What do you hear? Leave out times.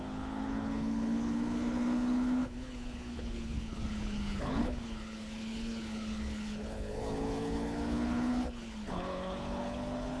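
Toyota 4A-GE 20-valve 'blacktop' four-cylinder engine with individual throttle bodies and open intake trumpets, revving high under hard acceleration.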